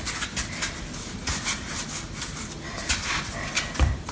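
Hands rolling and pressing soft dough on a floured wooden cutting board: faint, irregular brushing and rubbing strokes, with a soft knock on the board near the end.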